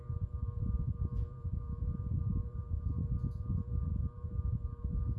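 Evergo 52-inch wood-housing ceiling fan turning at a low solid-state speed setting, its draft giving an uneven, fluttering low rumble. A steady high whine of several tones holds throughout, and it is not coming from the fan.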